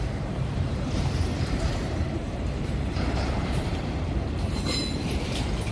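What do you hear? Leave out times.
Empty grain hopper cars of a freight train rolling past with a steady rumble of wheels on rail.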